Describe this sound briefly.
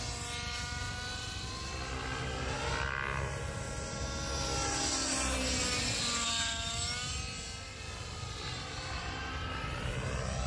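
Radio-controlled helicopter flying aerobatics, its rotor and motor whine rising and falling in pitch again and again as it swoops, flips and passes close.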